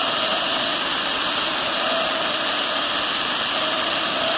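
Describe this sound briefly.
Small electric drill running with a steady high whine as its bit bores a tail-light hole through a diecast toy car body.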